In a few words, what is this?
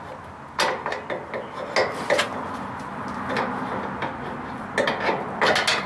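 bolts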